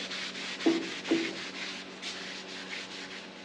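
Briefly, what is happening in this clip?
A paper towel rubbing over a waxed cast-iron table saw top, wiping off the excess paste wax in quick swishing strokes.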